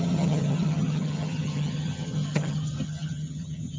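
A motorbike engine running close by, loud at first and fading away from about two seconds in. A single sharp click about two and a half seconds in.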